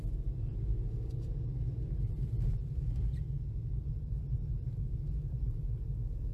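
Steady low rumble of a car's engine and tyres heard from inside the cabin while driving, dipping slightly near the end.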